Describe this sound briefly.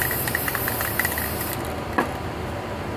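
Aerosol spray-paint cans hissing in bursts.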